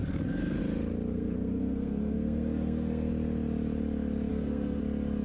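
Engine of the off-road vehicle carrying the camera on a sand trail, its pitch climbing a little in the first couple of seconds as it picks up speed, then running steadily.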